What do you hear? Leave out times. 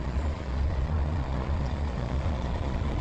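City street ambience: a steady, fluctuating low rumble of road traffic, with faint passing-vehicle sounds and a few light clicks.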